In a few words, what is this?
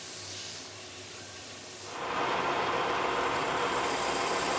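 belt sander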